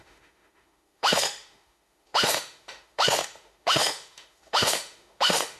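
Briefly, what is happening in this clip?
Magazine being handled and clicked into an M4-style airsoft electric rifle.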